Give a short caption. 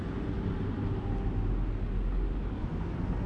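Street traffic on a rain-wet road at an intersection: passing cars and scooters and a steady low engine hum.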